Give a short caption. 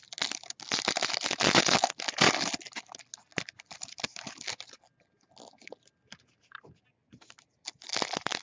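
Foil trading-card pack wrappers crinkling and crackling as card packs are handled and opened by hand.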